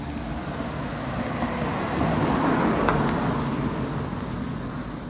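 A car driving past on the road, its noise swelling to a peak about halfway through and then fading away.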